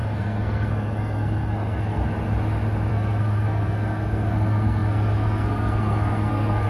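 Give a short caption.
Mount Washington Cog Railway diesel locomotive running steadily under load as it pushes a passenger coach up the steep rack grade.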